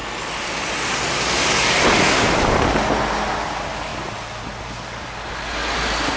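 DAF XF lorry with trailer passing close by, its engine and tyre noise rising to a peak about one and a half seconds in and then fading away, with wind on the microphone. The sound cuts off abruptly near the end.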